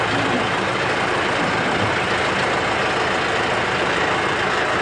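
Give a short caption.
Tractor engine running steadily at idle.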